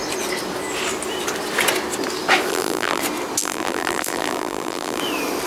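A chisel-edged wooden stick scraping caked grime and oil off the cast-iron block of a Lister D stationary engine: quiet scratching with a few sharper scrapes and clicks.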